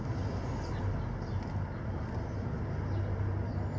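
Steady low background rumble outdoors, with a faint click at the start.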